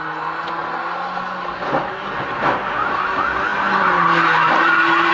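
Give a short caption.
A car on the road with a steady drone.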